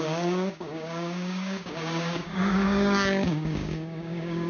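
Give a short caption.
Rally cars at full throttle: a Peugeot 208 rally car accelerating hard out of a hairpin, its engine note climbing steeply before a short break at a gear change.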